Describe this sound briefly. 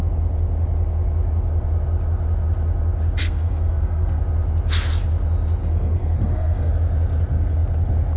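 EMD SD40-2XR diesel-electric locomotive's 16-cylinder two-stroke engine throttling down.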